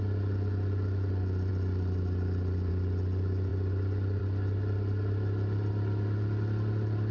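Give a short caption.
Caterpillar 627 scraper's diesel engines running steadily with a loud, deep drone, heard from inside the operator's open cab as the machine hauls dirt.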